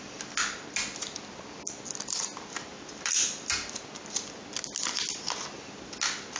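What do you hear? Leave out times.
Clear sticky tape and folded paper being handled as a paper slide is taped down onto a paper pistol: short, irregular crackles and taps, sometimes several in quick succession, with brief pauses between them.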